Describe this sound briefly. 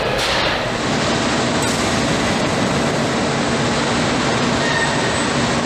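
Steady machine noise of an automated car-body stamping press line.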